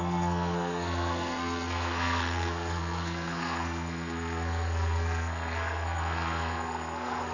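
Small portable generator's engine running steadily on HHO gas from an electrolyzer, its throttle partly closed, with the engine note wavering slightly.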